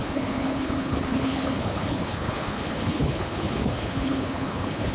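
Steady hum of a TAIKAN T-V856S CNC vertical machining center, with a steady low tone that comes on twice, once near the start and again near the end, as the tool-change arm is jogged back toward its zero-degree position. There are two faint clicks in between.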